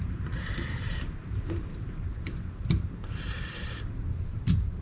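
Small metal parts of a Halo differential locker being worked into place by hand: scattered light clicks, one sharper click about three seconds in, and two short spells of metal scraping as the lock tabs are fitted.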